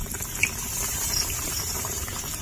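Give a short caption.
Coated chicken cutlets frying in hot oil in a kadai: a steady sizzle with scattered small pops.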